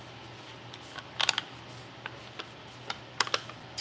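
Small plastic mixing cups being handled and set down on the work table, making scattered light clicks and taps, with a quick cluster about a second in and another near the end.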